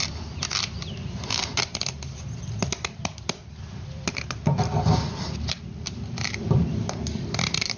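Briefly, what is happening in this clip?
Strands of one-inch steel wire rope clicking, scraping and rattling against each other as they are twisted back together by hand: many short metallic clicks with stretches of scraping.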